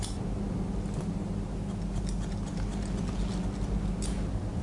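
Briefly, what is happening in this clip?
Scissors snipping through hair in short, irregular clicks, over a steady low hum.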